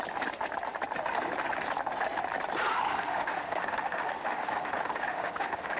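Footsteps of a crowd walking on stone paving, mixed with a horse's hooves clopping: a dense, continuous clatter.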